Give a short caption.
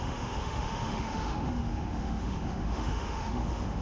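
Dirt-track stock car's engine running hard, heard from inside the cockpit, loud and continuous.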